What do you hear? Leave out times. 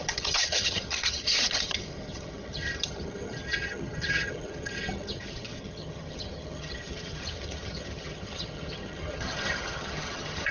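Wooden chopsticks clicking and scraping against a cast-iron pot-lid griddle while picking up bits of kimchi pancake.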